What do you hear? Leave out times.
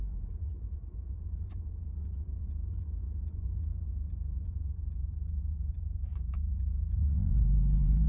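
1979 Fiat Spider 124 2000's twin-cam four-cylinder pulling through its ANSA muffler, heard from the open cabin: revs rise.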